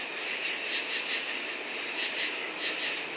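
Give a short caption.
Crickets and katydids calling together in a dense night chorus.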